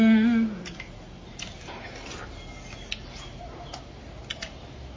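A short voiced hum from a person eating, its pitch rising and then falling, in the first second. Then faint scattered clicks and crunches of people biting and chewing jocotes.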